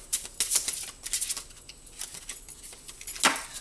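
Tarot cards being shuffled and handled: a run of quick, light card flicks and clicks, dense at first and thinning out, with one louder click a little before the end.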